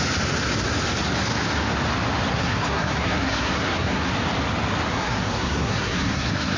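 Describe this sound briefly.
Steady outdoor rush of wind noise and city traffic, without let-up or distinct events.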